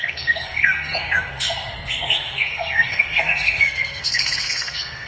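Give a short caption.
Birds chirping and calling over one another.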